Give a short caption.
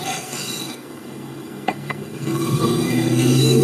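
Steel knife blade stroked repeatedly across a DMT diamond sharpening plate, a scratchy rasp in spells of strokes.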